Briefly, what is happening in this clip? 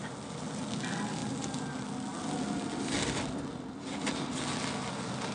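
Steak sizzling on a small tabletop grill, with fat crackling in the flames. A few sharp clicks of metal tongs as the meat is turned.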